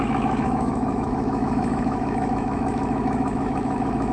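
Ram TRX's supercharged 6.2-litre V8 idling steadily through a newly fitted MagnaFlow xMOD Series cat-back exhaust.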